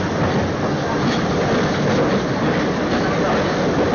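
Eizan Electric Railway electric train with nose-suspended traction motors running at speed, heard aboard: a steady rumble of motors and wheels with light clicking over rail joints.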